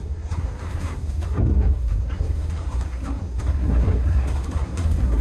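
Passenger lift car travelling with a steady low rumble from its drive, with a single clunk about a second in.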